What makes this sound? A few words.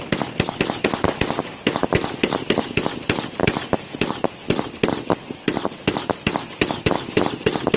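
fireworks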